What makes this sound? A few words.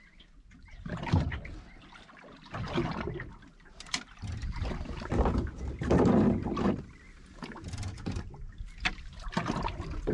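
water against hull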